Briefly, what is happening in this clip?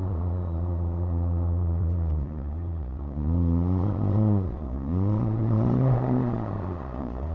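2018 VW Golf R's turbocharged 2.0-litre four-cylinder, fitted with a cold air intake and resonator delete, heard from inside the cabin.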